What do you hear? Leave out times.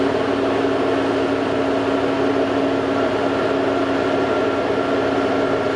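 Engine of a Liebherr LTM 1100-5.2 all-terrain crane running at a steady speed with a constant hum.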